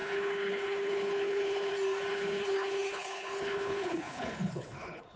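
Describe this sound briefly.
CNC milling machine's spindle running with a steady whine as it cuts 4140 alloy steel.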